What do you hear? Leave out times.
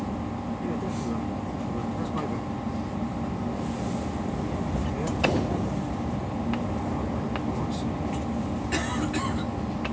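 Interior running noise of a Class 345 electric train at speed: a steady rumble of wheels on rail under a steady electric hum, with occasional light clicks and one sharper knock late on.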